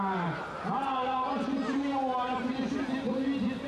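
A man's voice talking without pause: live race commentary.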